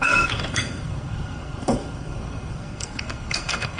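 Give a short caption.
Yamaha YXZ1000R clutch plates, alternating oil-soaked friction plates and steels, being slid one by one onto the clutch basket: light metallic clicks and clinks at irregular intervals.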